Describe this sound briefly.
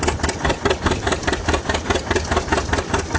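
John Deere A's two-cylinder engine running steadily with an even popping exhaust beat, under load from a belt-driven Baker fan.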